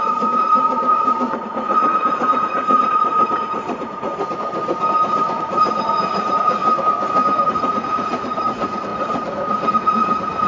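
Hunslet 2-6-2T steam locomotive 'Russell' working a passenger train on a narrow-gauge line, with a steady high whine throughout.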